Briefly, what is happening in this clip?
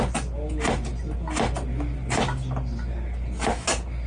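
Chef's knife slicing food on a plastic cutting board.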